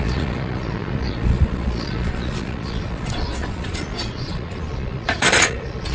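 Steel pieces handled on a workbench: a couple of sharp metal clinks with a brief ring about five and a half seconds in, and a lighter knock soon after, over a steady low rumble.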